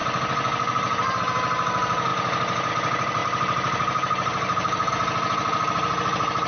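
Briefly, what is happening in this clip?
Outrigger boat's inboard engine running steadily while the boat is under way.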